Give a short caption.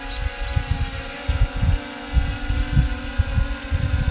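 RG 106 quadcopter drone's motors and propellers whining steadily in flight.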